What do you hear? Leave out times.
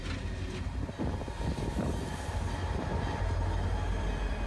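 Three train sounds cut together.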